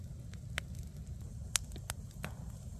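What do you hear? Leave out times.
Wood fire crackling, with irregular sharp pops and snaps over a steady low rumble.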